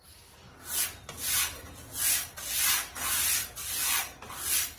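A VG10 kitchen knife blade stropped on a kangaroo leather strop mounted on a board, in quick back-and-forth strokes of about two a second, each a short rasping rub. It is the finishing step after the 1500- and 2500-grit belts, working off the burr.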